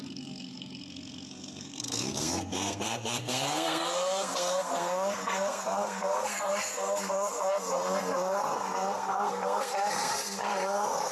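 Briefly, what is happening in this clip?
Car engine revved hard.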